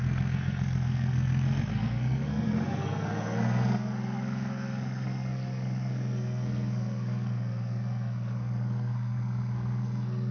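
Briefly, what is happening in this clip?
Engine of a lifted off-road truck on oversized tractor tyres, running at a steady low speed.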